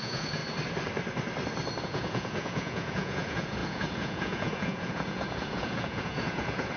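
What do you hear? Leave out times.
Container wagons of a freight train rolling past close by: a steady rumble of wheels on rail, with thin, high wheel squeals coming and going and the odd clack over rail joints.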